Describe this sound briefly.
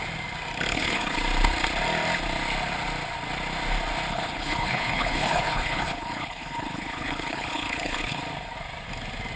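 Off-road dirt bike engine running under changing throttle on a rough trail, heard from the rider's helmet, its pitch rising and falling.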